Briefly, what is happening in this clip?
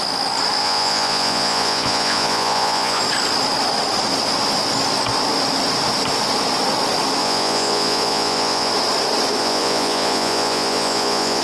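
Insects, crickets or similar, trilling in one steady high note over faint woodland ambience.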